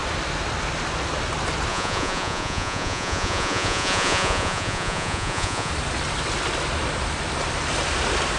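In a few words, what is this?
waves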